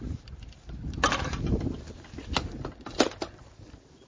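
Rivet gun setting 3/16-inch rivets into an awning torsion end cap: a short burst of hiss about half a second in, then two sharp clicks, with tool-handling clatter.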